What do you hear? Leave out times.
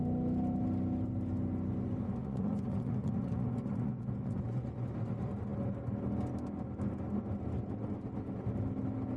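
Ford Mustang engine pulling hard.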